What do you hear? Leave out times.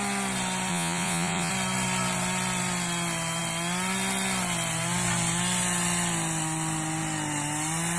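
Two-stroke chainsaw running loud at full throttle, cutting into a resin-rich fatwood stump.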